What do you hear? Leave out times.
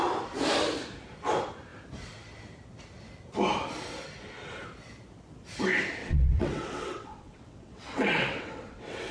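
Heavy breathing from people lifting dumbbells.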